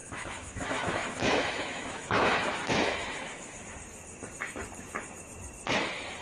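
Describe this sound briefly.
Diwali firecrackers going off one at a time: about eight sharp bangs, each trailing off in an echo.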